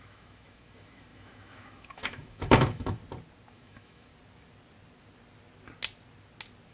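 Clatter and rustle of hobby tools and small plastic model parts being handled on a cutting mat about one and a half to two and a half seconds in, then two sharp snips about half a second apart as flush cutters clip plastic parts off a sprue.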